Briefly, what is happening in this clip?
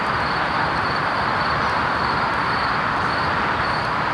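Steady outdoor background noise.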